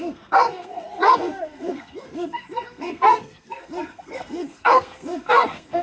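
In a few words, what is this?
dog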